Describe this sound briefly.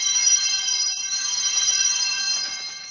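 Small altar (sanctus) bells rung at the elevation of the consecrated bread, marking the consecration.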